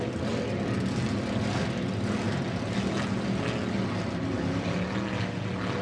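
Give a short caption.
Engines of 5-litre class inboard racing hydroplanes running flat out, a loud, continuous drone whose pitch wavers up and down as the boats go by.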